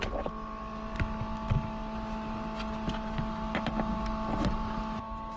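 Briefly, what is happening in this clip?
Small clicks and knocks as a rice cooker's metal pot and its power plug are handled.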